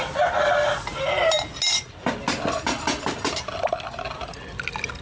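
Metal spoon scraping and clinking against a ceramic bowl as tamarind sauce is scooped into a wooden mortar, then a run of quick knocks from a wooden pestle working the sauce into the pounded chili and garlic.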